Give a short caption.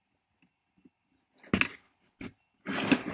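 A 1930s Cutawl rotary jigsaw being handled, turned over and set down on a wooden workbench: knocks and short scrapes of its metal body on the wood.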